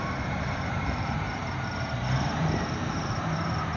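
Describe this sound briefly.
Caterpillar 777 haul truck's big diesel engine running as the truck drives past, a steady low drone with tyre and road noise.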